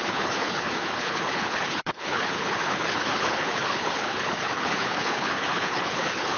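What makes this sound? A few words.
rain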